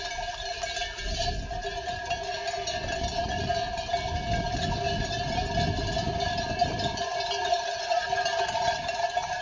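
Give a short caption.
Many bells on a passing flock of sheep ringing together in a continuous jangle.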